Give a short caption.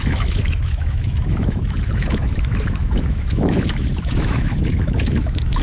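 Wind buffeting the microphone over steady water noise against a small boat's hull, with a few brief knocks.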